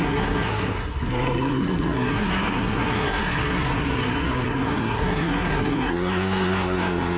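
Arctic Cat ATV engine running while the quad is ridden, its pitch rising and falling with the throttle. It drops off briefly about half a second in, then climbs again.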